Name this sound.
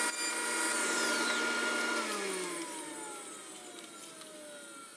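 table saw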